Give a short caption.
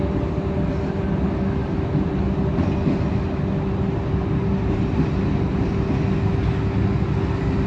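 Croatian Railways (HŽ) electric multiple unit train running past with a steady rumble and hum.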